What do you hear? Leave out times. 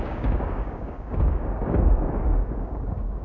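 Rolling thunder.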